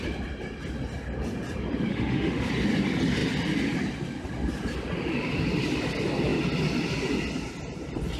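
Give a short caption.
Freight train of tank wagons passing close at speed: wheels rumbling and clattering over the rail joints, the noise swelling and easing as the wagons go by. A high wheel squeal comes and goes over the rumble.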